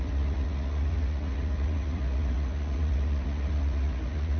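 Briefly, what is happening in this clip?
Aquarium equipment running steadily: a low, even hum with a constant hiss over it, from the tank's air pump and the stream of air bubbles.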